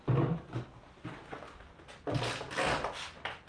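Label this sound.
cloth wiping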